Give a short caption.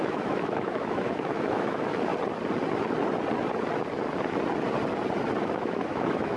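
Mondial Maxi Power Black 140 W 40 cm fan running at top speed: a steady, loud rush of air. The owner puts the noise down to air forcing its way through the fan's narrow-slatted, old-design grille.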